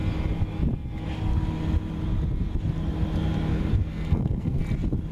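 Wind rumbling on the microphone over a steady low motor hum on open water.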